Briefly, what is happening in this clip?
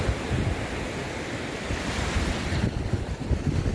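Small sea waves breaking and washing up onto a sandy shore.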